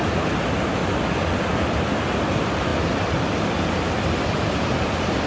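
River waterfalls and whitewater rapids rushing steadily over rocks, loud and even throughout.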